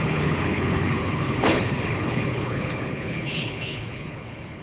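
Steady low rumble with hiss and no clear source, with one sharp click about one and a half seconds in and a few faint short high chirps later on. The whole sound fades out toward the end.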